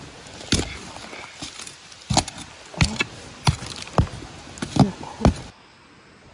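A digging tool chopping into loose forest soil: about ten sharp, irregular strikes with dirt scattering, cutting off abruptly a little over five seconds in.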